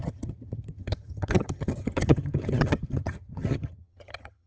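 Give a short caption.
A paper packet of gravy mix being torn open and crinkled by hand.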